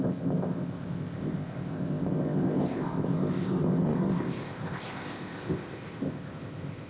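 Nissan S13 Silvia engine revving as the car drives a cone course. The revs climb for a couple of seconds, then ease off about halfway through.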